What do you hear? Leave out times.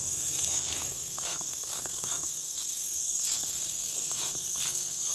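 Crickets chirping in a steady, high-pitched chorus, with a few faint scattered clicks and rustles.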